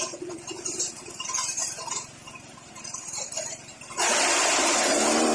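Irregular rustling and crunching, then a cow's loud, low moo about three and a half seconds in, lasting nearly two seconds.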